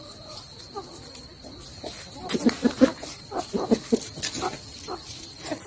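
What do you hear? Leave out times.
Chickens clucking softly.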